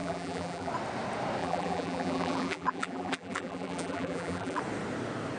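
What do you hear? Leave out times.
Busy city street ambience.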